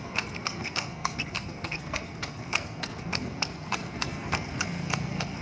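A carriage horse's hooves clip-clopping on an asphalt road as it pulls a tartanilla, a steady even beat of about four to five clops a second.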